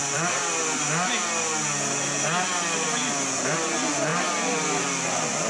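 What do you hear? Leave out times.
A racing engine being revved over and over.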